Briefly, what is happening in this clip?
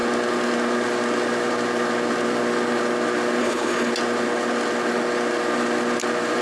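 Microwave oven running with a steady hum.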